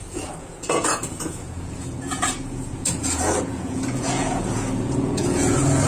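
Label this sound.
ladle stirring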